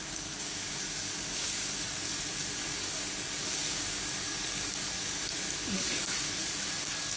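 Breadcrumb-coated chicken nuggets frying in hot oil in a shallow pan: a steady sizzle, with a few sharp crackles near the end.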